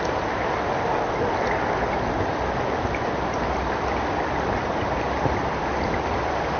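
Shallow river water flowing and rippling steadily.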